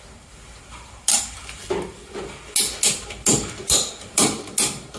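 A ratchet strap being cranked tight, its ratchet giving sharp metallic clicks: one click a little over a second in, then after a pause a steady run of about two clicks a second as the strap pulls down tightly on the hull.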